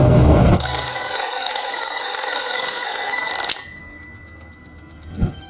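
Twin-bell alarm clock ringing with a steady metallic bell clatter for about three seconds after a short whoosh, cut off suddenly as a hand presses down on it. A soft thump follows near the end.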